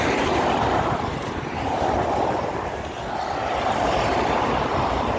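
Highway traffic passing, a steady rush of tyres and engines that swells and eases as vehicles go by.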